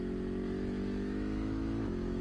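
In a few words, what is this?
motorcycle engine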